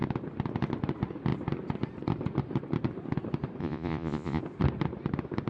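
Aerial fireworks bursting in a dense, continuous barrage of rapid pops and crackles, many a second, over a steady rumble, with one heavier boom about four and a half seconds in.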